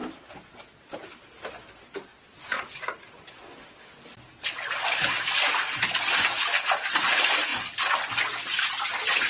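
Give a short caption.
Water splashing as two men scoop pool water in their hands and throw it onto their faces.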